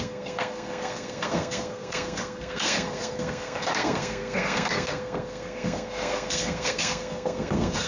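Handling noise as a person gets ready to leave: rustling of a jacket and shoulder bag, scattered knocks and clicks as a hard guitar case is lifted and moved, and a louder thump near the end, followed by a couple of sharp clicks at the light switch. A steady faint hum runs underneath.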